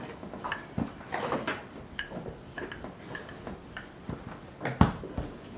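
Wooden rolling pin rolling out dough on a wooden tabletop: scattered light knocks and clicks as the pin moves and is set down, with a louder knock about four and a half seconds in.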